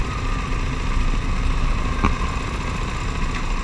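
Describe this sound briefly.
Go-kart engines idling steadily in a row of waiting karts.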